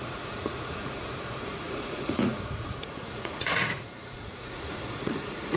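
Cardboard router box being handled to open it: two short scraping rustles over a steady hiss, the second about a second after the first, with a few faint clicks.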